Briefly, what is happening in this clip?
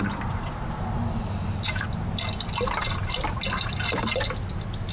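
Used engine coolant being poured from a plastic bottle into the neck of a plastic jug: a thin stream splashing and dripping unevenly, with scattered small clicks.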